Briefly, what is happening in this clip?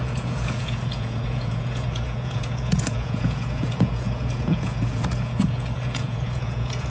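Paper pieces handled and pressed onto a journal page: light taps, paper rustles and small clicks over a steady low hum.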